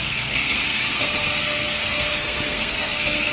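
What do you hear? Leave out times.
Woodmaster 4-axis, 16-tool CNC mortise-and-tenon machine running, its spindle motors driving saw blades and router bits through wooden rails in a steady, even noise.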